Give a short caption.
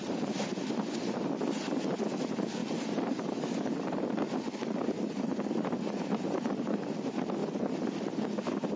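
Steady wind rushing over the microphone at the open window of a moving train, over the train's running noise, with no break or change.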